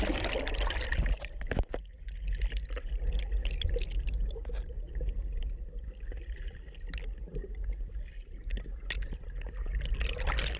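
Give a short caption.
Creek water heard through a submerged camera.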